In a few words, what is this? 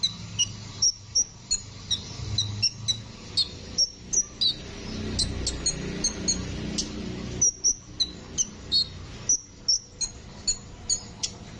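sunbird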